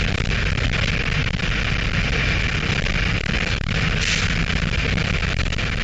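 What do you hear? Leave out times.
Mercedes-Benz LO-914 minibus heard from inside the cabin.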